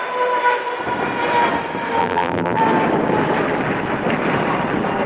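Mitsubishi CRJ-1000 regional jet's twin rear-mounted turbofans during the climb after takeoff: a jet roar with a steady whine that slowly falls in pitch. The roar fills in and grows louder about half a second in.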